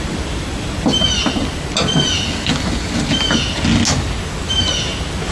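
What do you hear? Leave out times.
Screwdriver and plastic third brake light housing clicking and knocking as the new light is fastened to the cab roof.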